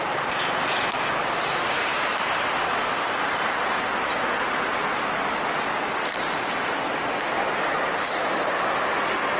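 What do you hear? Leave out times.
Steady hiss of distant city traffic.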